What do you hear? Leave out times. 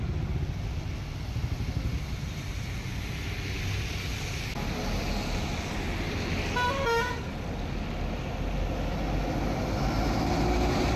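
Road traffic moving slowly through a flooded street: engines rumbling and tyres swishing through standing water.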